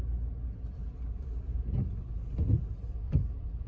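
Lifted Toyota Tundra on mud-terrain tires driving through slush, heard from inside the cab: a steady low rumble of road and engine noise, with several short thumps at uneven intervals.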